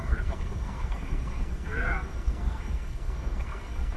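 Brief snatches of people talking in a raft, their words indistinct, near the start and again about two seconds in, over a steady low rumble.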